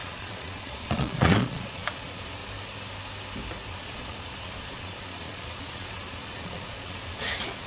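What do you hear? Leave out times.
Pork pieces frying in a stainless steel pot over a gas burner: a steady sizzle with short sharp pops scattered through.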